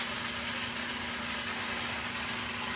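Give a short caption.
Steady machine hum with a loud, even airy rush, from a motor running nearby.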